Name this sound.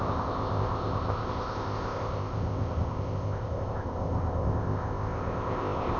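ocean waves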